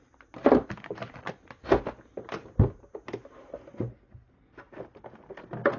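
Plastic bags of cables crinkling and rustling as they are handled and set down in a hard plastic carrying case. The sound is a run of irregular sharp clicks, with a dull knock near the middle.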